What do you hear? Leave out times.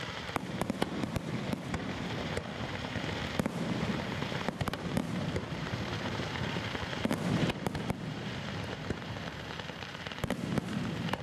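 Fireworks display going off continuously: dense crackling and popping, with many sharp bangs of shells bursting at irregular intervals.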